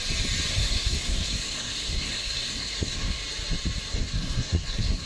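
Compressed air hissing steadily in a phone-screen bubble remover (pressure chamber) during its cycle, which squeezes air bubbles out of the OCA adhesive layer. The hiss sets in just after a machine hum stops.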